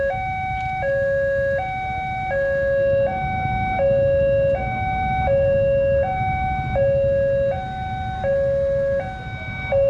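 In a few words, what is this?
level crossing alarm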